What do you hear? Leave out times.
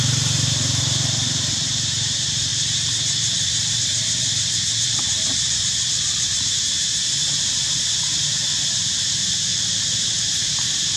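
Steady outdoor background.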